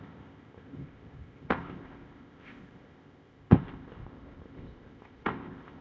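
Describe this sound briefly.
Aerial firework shells bursting at a distance.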